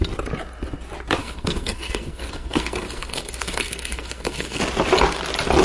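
Unpacking a cardboard box: flaps pulled open and plastic-bagged parts handled and lifted out, a continuous run of irregular clicks and scrapes.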